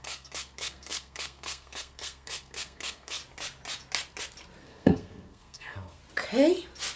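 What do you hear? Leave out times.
Trigger spray bottle misting water onto a paper napkin.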